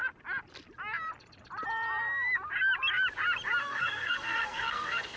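A flock of birds calling: a quick run of short honking calls, about four a second, then many birds calling over one another from about one and a half seconds in.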